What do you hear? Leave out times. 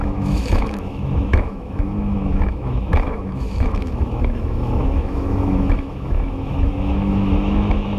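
Jet ski engine running under way, its note rising and falling, with the hull thumping over waves and water spraying onto the microphone several times.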